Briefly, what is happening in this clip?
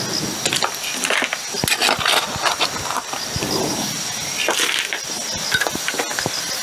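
Loose soil and stones being scraped up with a small hand pick and dropped into a plastic bucket: irregular clinks and scrapes, with several short gritty rattles as loads of dirt and rubble fall in.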